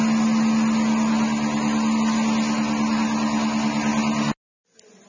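A machine drone, loud and unchanging in pitch, of the kind an engine running steadily makes. It cuts off abruptly about four seconds in.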